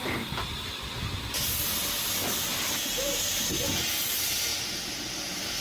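Steam hissing from an Andrew Barclay 0-6-0 saddle tank locomotive, heard from its footplate. The hiss starts abruptly about one and a half seconds in and swells louder for about a second near the middle.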